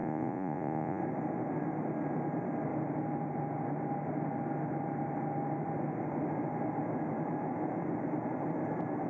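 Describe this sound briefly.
Steady jet-airliner cabin noise inside a Boeing 777-300 in flight: the engine rumble and rushing airflow, with a thin steady whine from the engine running through it.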